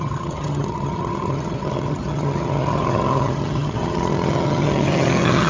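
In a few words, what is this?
street traffic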